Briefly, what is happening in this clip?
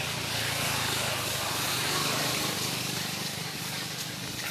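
A motor vehicle's engine running: a low, steady hum under general outdoor background noise.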